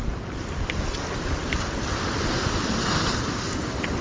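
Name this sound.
ocean surf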